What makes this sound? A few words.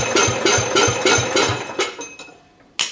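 engine starter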